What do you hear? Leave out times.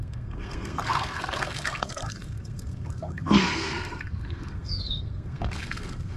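Shallow river water trickling and sloshing around a wader's legs.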